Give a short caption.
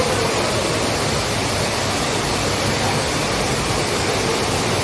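Waterfall pouring down a high rock cliff into a pool below, a steady even rush of falling water.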